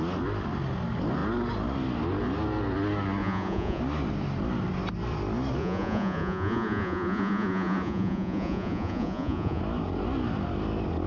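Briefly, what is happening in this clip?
Dirt bike engine at race pace, heard from on board the bike, revving hard with its pitch rising and falling again and again.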